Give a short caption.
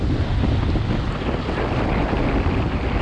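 Loud wind rushing over a body-mounted action camera's microphone while descending a ski slope at speed, mixed with the hiss of sliding over snow.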